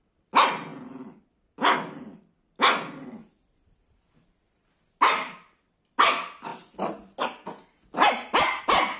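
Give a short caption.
A Shih Tzu puppy barking repeatedly: about thirty short, sharp, high barks, some single and some in quick runs, with brief pauses between bouts.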